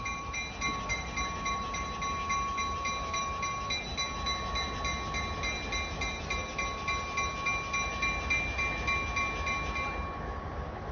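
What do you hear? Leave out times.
Diesel locomotive pulling slowly into a station, its engine rumbling low while its bell rings steadily.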